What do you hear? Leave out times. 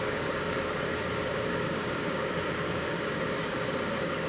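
Steady fan whirr with a constant hum held at one pitch: a 1500-watt ceramic heater running on high, a heavy load drawn from the inverter.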